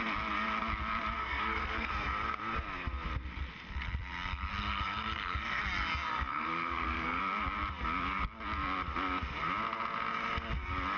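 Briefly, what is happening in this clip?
Motocross bike engine heard from on board, revving up and dropping back again and again as the rider accelerates and backs off around the track. Wind buffets the microphone throughout.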